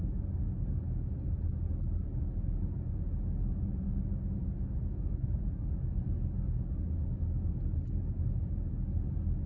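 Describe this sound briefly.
Steady low rumble of a car driving on a wet road, tyre and engine noise heard from inside the cabin.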